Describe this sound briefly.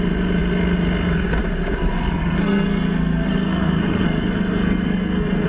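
BMW R1200GS boxer-twin engine running at a steady cruise, heard from on board the moving motorcycle.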